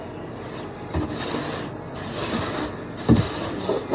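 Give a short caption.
A plastic milk jug handled close to the microphone: rubbing and scraping.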